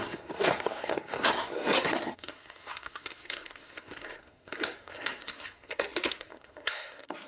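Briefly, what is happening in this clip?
Cardboard packaging being handled.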